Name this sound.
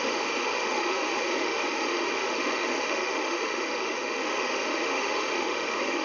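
TV static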